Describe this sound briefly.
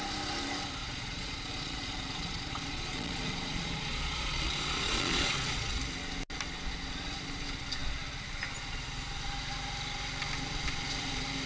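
Motorcycle engine running as it rides slowly.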